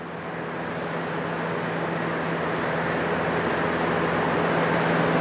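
Steady background noise with a faint low hum, slowly growing louder.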